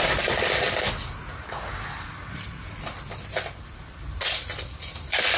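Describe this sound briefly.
Costume jewelry being handled.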